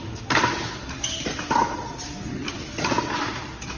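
Pickleball rally: paddles striking the hollow plastic ball, four sharp pocks at uneven spacing, some with a short ringing tone.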